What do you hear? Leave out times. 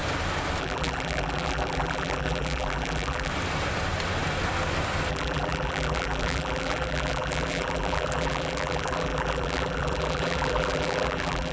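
BNSF mixed freight train rolling past, a steady low rumble of the cars on the rails, with rain falling.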